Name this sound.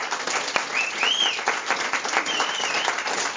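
crowd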